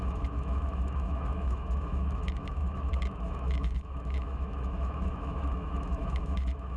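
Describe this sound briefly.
Wind rushing over the microphone of a camera mounted on a road bike's handlebars while riding, with a steady deep road rumble and scattered light clicks.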